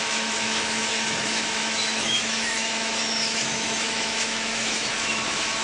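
Waste-paper baler machine running: a steady machine hum with an even whine underneath that does not let up.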